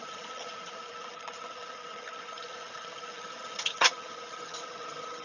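Small metallic ticks and clicks of a screwdriver and small screws as a 3.5-inch hard drive is screwed onto a power-supply bracket. A few sharper clicks come about two-thirds of the way through, over a faint steady hum.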